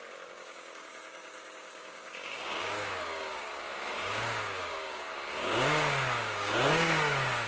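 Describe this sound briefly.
VW Golf IV 1.4 75 PS four-cylinder petrol engine being revved.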